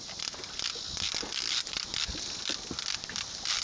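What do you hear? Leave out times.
Fishing reel clicking rapidly and irregularly under load while an angler fights a hooked striped bass on a hard-bent rod.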